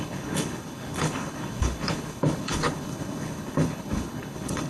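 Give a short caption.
Hand screwdriver driving a screw into wood: faint, irregular small clicks and creaks as the screw is turned a little at a time.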